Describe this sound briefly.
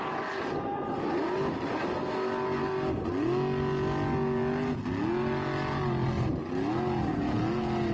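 Formula Offroad buggy's engine revving hard and unevenly as it climbs a steep sand and gravel slope.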